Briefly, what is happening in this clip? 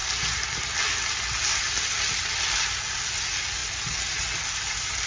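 Spaghetti with chicken sausages and vegetables sizzling steadily in a hot frying pan as it is stirred and tossed with a silicone spatula, with a few faint scrapes of the spatula in the pan.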